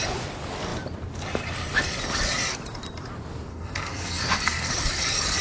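Spinning reel being cranked to reel in line, in two spells with a short pause between.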